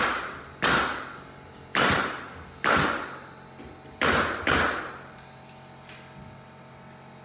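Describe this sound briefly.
Pneumatic nail gun driving nails through an attic stair frame into the ceiling framing.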